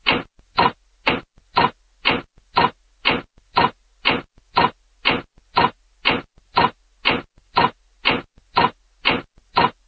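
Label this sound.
clock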